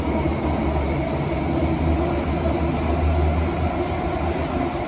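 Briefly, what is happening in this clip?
Cabin running noise of a Kawasaki–CRRC Sifang CT251 metro train under way in a tunnel.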